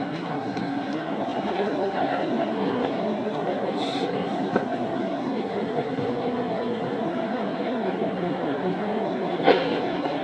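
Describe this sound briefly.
Two diesel-electric freight locomotives idling with a steady hum, heard from inside a car.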